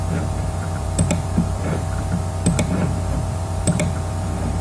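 Computer mouse clicking: three quick pairs of clicks about a second and a half apart, over a steady low electrical hum.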